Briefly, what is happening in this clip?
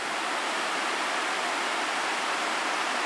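Waterfall cascading down a rock face.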